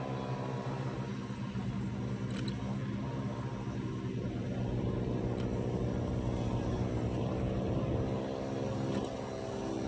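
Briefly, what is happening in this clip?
Motor scooter engine running under throttle while riding.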